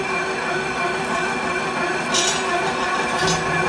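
Steady din of running workshop machinery, with two light metallic clinks as the steel strip coil is handled on the decoiler frame.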